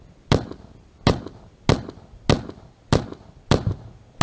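Seven pistol shots fired at an even pace, about two-thirds of a second apart, each a sharp crack followed by a short echo.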